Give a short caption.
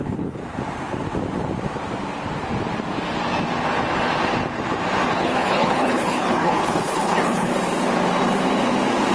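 Passenger coaches of a diesel-hauled train rolling past close by, with wheel clatter on the rails.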